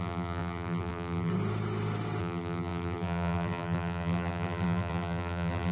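Farm tractor engine running steadily, growing louder about two and a half seconds in as the tractor pulls away across the field.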